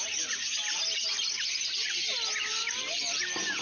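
Dense chorus of many caged birds chirping at once, with short high chirps overlapping without pause.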